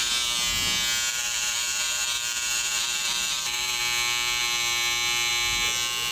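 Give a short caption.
Electric hair clippers buzzing steadily as they cut a taper at the neckline and sideburns, their tone shifting a little several times as the blade works through the hair.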